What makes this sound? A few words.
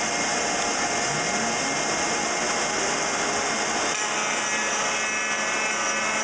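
router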